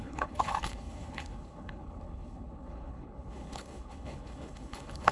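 A folding-knife blade slicing through a loaf of white bread, the crust crunching and scraping faintly under the edge. A few light clicks come just after the start, and a single sharp click comes near the end.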